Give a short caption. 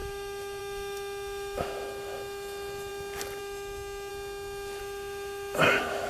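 A steady, even hum with a ladder of overtones, with a few brief rustling scrapes.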